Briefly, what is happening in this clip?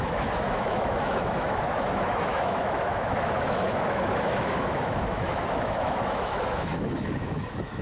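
Freight train passing through a station at speed.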